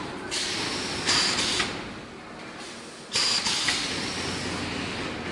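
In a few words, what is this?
wire mesh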